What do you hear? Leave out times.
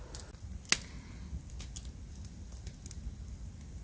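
Campfire of old wooden boards crackling, with irregular sharp pops and snaps, a few louder than the rest, over a low steady rumble.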